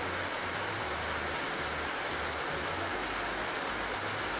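Steady rain falling, an even hiss of drops on the paving and garden.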